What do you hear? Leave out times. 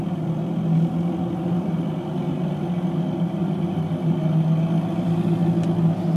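MTZ tractor's diesel engine running steadily under load as it pushes a stuck semi-truck along an icy street.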